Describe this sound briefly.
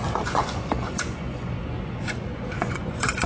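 Light plastic clicks and taps of a wireless door/window alarm sensor being handled and pressed back onto a door frame.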